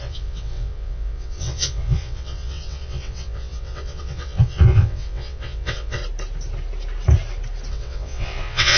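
Colored pencil scratching on paper in short shading strokes, with a few low knocks in between, the loudest about six and a half seconds in.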